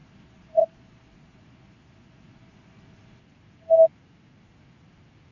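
Two short mid-pitched beeps over near silence: a brief one about half a second in, and a slightly longer one about three seconds later.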